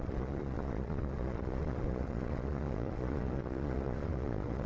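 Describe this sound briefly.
Wind rushing over the microphone of a moving motorcycle, over the steady hum of its engine at cruising speed.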